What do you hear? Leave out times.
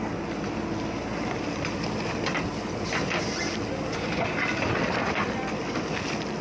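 JCB 3DX backhoe loader's diesel engine running steadily under load while the backhoe bucket digs into stony ground, with scattered sharp knocks and clatters of the bucket striking and breaking rock.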